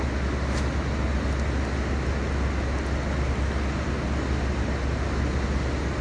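A steady low rumble with a hiss over it, unchanging throughout, and one faint high tick about a second in.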